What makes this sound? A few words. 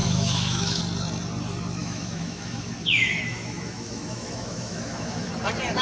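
vehicle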